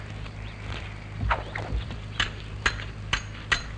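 Sword blades clashing in a duel: a run of sharp metallic clinks, about two a second, starting a little over a second in, over a steady low hum.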